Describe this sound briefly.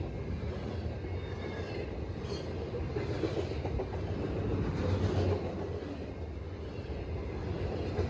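Covered hopper cars of a long freight grain train rolling past at speed. A steady rumble of steel wheels on rail, with clickety-clack over the rail joints and sharper knocks now and then.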